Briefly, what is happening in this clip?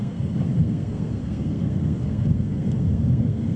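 Rolling thunder over steady rain.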